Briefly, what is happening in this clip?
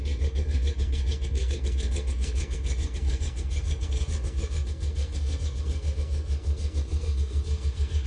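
Chrysler 340 small-block V8 in a Dodge D-150 pickup idling cold, with the uneven lope of an aggressive camshaft in its exhaust note. It runs steadily, with no revving.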